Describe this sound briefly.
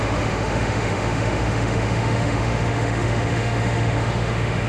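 Tractor engine running steadily as the tractor drives with a silage feed-out wagon in tow.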